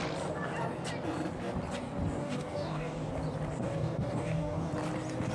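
Horse's hoofbeats cantering on a sand arena, with a few sharper thuds near the end as it reaches the fence.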